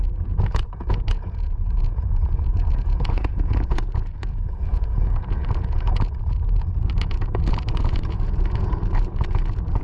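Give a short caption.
Mountain bike ridden over dirt singletrack, heard from a bike-mounted or rider-worn camera: a constant heavy rumble of wind on the microphone, with dense irregular rattling and clicking from the bike and tyres over the rough trail.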